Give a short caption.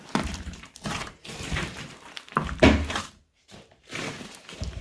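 A large mass of mixed slime studded with foam beads being kneaded and squeezed by hand: irregular squishing full of small pops and clicks.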